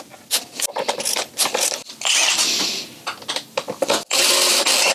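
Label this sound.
power driver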